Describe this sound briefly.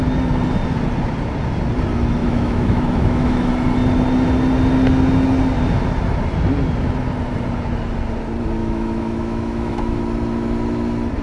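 A road vehicle's engine running at cruising speed under steady low wind and road rumble.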